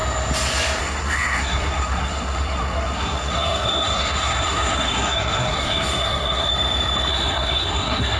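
EMD WDP4D diesel-electric locomotive pulling a passenger train away from a station. Its turbocharged two-stroke diesel engine runs under load with a low rhythmic throb and a steady high whine.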